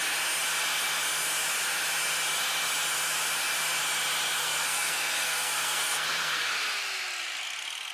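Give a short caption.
Corded angle grinder with an abrasive disc grinding the cutting edge of a steel lawn mower blade to sharpen it, running steadily at full speed.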